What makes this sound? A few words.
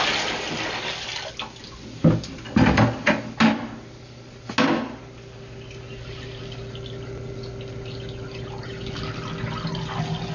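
water pouring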